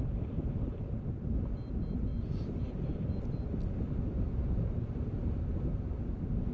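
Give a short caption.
Steady, loud wind rumble on the action camera's microphone from the airflow of a tandem paraglider in flight.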